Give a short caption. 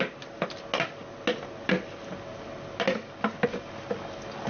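Kitchen utensils knocking against a steel cooking pot as a thick sauce is poured in from a plastic blender jug and stirred with a wooden spoon: a quiet stretch.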